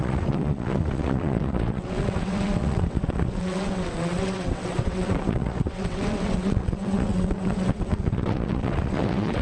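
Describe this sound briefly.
Quadcopter drone's electric motors and propellers whirring loudly, heard from a camera mounted on the drone itself, with the hum wavering up and down in pitch as the motors change speed.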